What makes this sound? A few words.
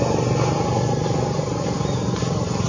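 engine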